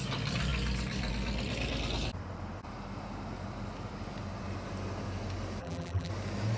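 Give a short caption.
Lowrider cars cruising slowly past.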